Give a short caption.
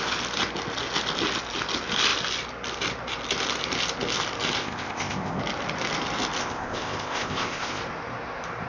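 Clear plastic bag crinkling and rustling as it is pulled and handled by hand, with cardboard box handling and scattered sharp clicks and knocks.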